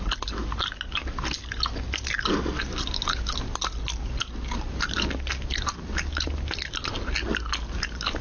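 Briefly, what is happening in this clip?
Close-up chewing of Haribo mini gummy bears, wet and squishy, mixed with the clicking of mechanical keyboard keys on brown switches.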